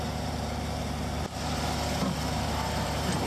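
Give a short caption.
Case 1845C skid steer loader's diesel engine idling steadily.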